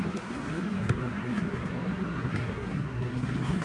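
Steady low background hum, with a few faint clicks from a plastic connector and cable being handled.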